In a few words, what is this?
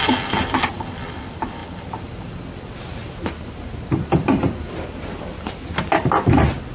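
machine vise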